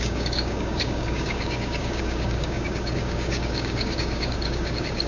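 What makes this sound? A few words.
pipe cleaner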